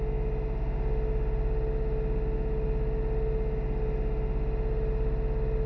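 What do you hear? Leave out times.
New Holland tractor engine running steadily under load while tilling a field, with a steady whining tone over the engine note and no change in speed.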